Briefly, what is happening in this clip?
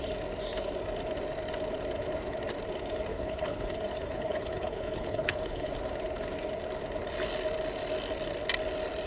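Steady rumble of a bicycle's tyres on asphalt mixed with wind noise, picked up by a bike-mounted action camera, with scattered light rattling clicks from the bike.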